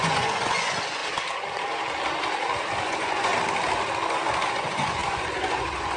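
Battery-powered remote-control toy car driving across a tiled floor, its small electric motor and gears whirring steadily.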